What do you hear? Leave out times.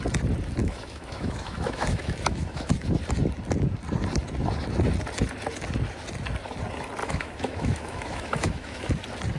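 Mountain bike being ridden over rough ground, rattling with many small, irregular knocks and clatters, over a constant low rumble of wind on the microphone.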